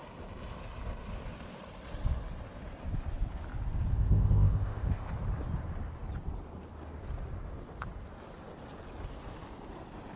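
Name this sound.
wind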